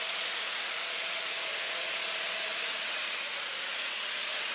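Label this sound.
tractor engine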